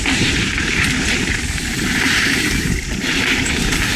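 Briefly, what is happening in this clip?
Mountain bike descending a dirt trail at speed: tyres rolling over the dirt and the bike rattling and knocking over bumps, with wind rushing across the camera microphone.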